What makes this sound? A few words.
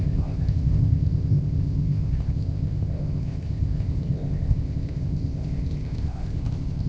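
car engine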